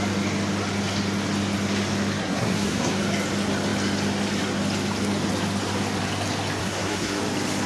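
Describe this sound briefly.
Aquarium pumps and aeration running: a steady low electrical hum under a constant hiss of moving water and bubbles.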